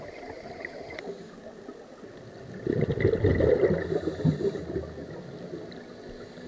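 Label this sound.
scuba bubbles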